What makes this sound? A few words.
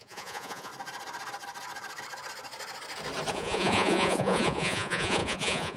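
hand scraper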